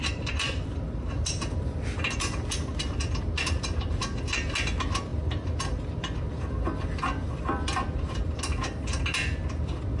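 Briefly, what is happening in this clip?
A metal brake caliper clinking and tapping against the rotor and bracket as it is handled and fitted by hand. There are scattered sharp clicks throughout.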